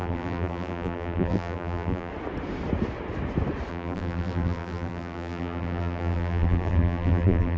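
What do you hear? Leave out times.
Wind buffeting the microphone over a steady low outdoor rumble, swelling and easing in gusts, with faint crunching footsteps in snow.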